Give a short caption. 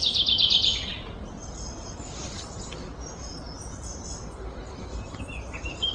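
A bird singing.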